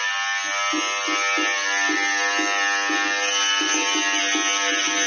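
A small electric motor buzzing steadily, with a bright hiss over it.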